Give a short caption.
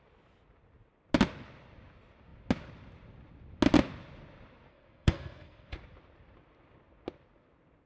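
Daytime aerial fireworks shells bursting overhead: a long series of sharp bangs, each trailing off in echo.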